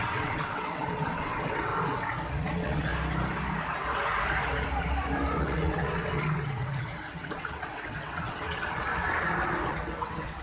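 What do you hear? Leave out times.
Water splashing steadily into a small garden fish pond from pipe spouts and a small artificial-rock waterfall.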